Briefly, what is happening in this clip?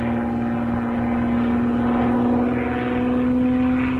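Single propeller-driven aerobatic monoplane's piston engine running through its manoeuvres, the engine note rising and falling in pitch as power and airspeed change.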